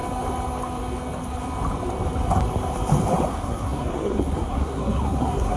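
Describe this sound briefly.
A small fishing boat's motor humming steadily, with water sloshing against the hull and a few light knocks.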